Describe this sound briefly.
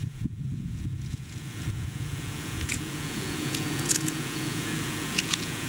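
Steady low background hum and hiss of the room and recording.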